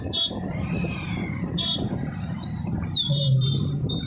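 Many small motorcycles riding past in a slow procession, their engines running together in a steady hum. Several short, shrill high notes sound over it, and a steady high tone starts near the end.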